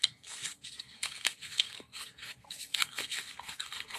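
A foil-backed paper gum wrapper crinkling and rustling as it is handled and folded by hand, in a run of irregular crisp crackles.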